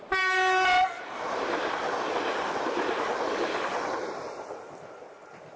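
A Koleje Śląskie Pesa Elf electric multiple unit sounds one short, single-pitched horn blast about half a second in, then passes close by with a rushing noise of wheels on rail that fades over the last couple of seconds.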